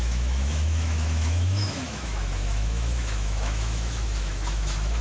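Heavy loaded cargo truck's diesel engine running under strain, a deep steady drone; the revs climb slowly and drop suddenly about two seconds in, then hold steady.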